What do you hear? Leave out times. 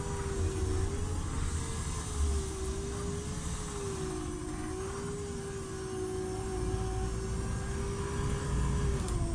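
Inside the cabin of a moving city bus: low engine and road rumble with a steady whining tone that dips and steps down in pitch a few times as the bus changes speed.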